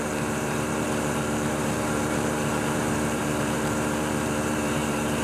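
Vertical milling machine running at a steady speed, its motor and spindle giving an even hum with a hiss over it.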